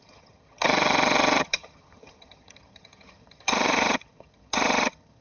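Airsoft M4 rifle firing on full auto in three bursts: a longer one of just under a second about half a second in, then two shorter ones about three and a half and four and a half seconds in. A short click follows just after the first burst.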